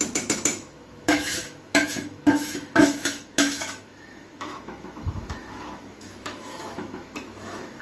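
Steel spoon clinking and scraping against the sides of an aluminium pressure cooker while stirring payasam. A quick run of clinks comes first, then a clink about every half second, and from about four seconds in the stirring goes softer with only occasional light taps.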